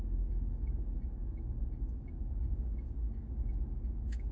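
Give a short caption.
Steady low road rumble of a car driving.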